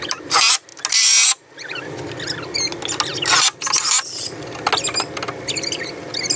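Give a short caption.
Cordless drill driving screws into wooden 2x4 studs in a long series of short bursts, about fifteen to twenty, with brief pauses between them.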